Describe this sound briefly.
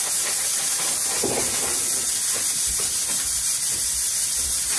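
Plastic bag of frozen peas crinkling as peas are tipped out into a bowl, over a loud, steady hiss.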